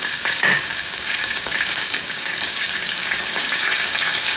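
Chopped chives frying in oil in a large iron wok, a steady sizzle, with a sharp knock a little over half a second in.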